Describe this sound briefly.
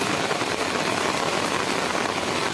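Heavy rain falling on a wet brick-paved lane, a steady even hiss.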